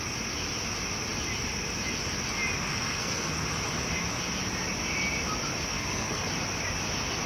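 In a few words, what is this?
cricket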